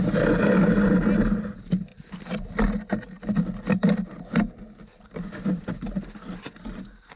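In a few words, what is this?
snow crunching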